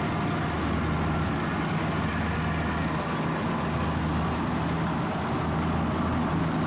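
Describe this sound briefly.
Kubota DC70 combine harvester running steadily under load while it cuts and threshes ripe rice: a constant diesel engine note with the clatter and rush of the cutter and threshing drum.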